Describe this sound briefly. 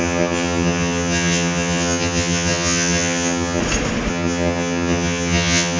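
Passenger train coaches rolling slowly past, their wheels clattering over rail joints in a steady rumble.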